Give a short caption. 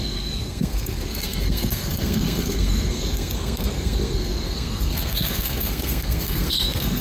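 Small birds chirping now and then over quiet outdoor ambience.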